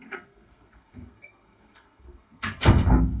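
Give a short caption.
A few scattered light clicks and knocks.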